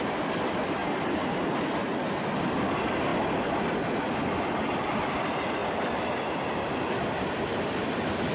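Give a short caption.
Freight train of tank cars, boxcars and covered hoppers rolling past at speed: a loud, steady rolling noise of steel wheels on rail.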